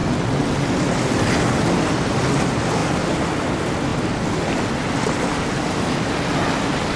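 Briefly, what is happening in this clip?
Steady rush of waves and wash with wind buffeting the microphone, and the low hum of powerboat outboard engines running through the chop.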